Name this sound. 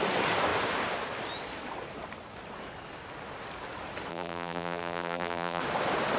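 ocean waves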